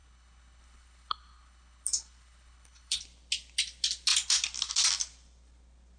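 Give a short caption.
Computer keyboard typing: short runs of quick, sharp key clicks with gaps between them, as a login password is typed in.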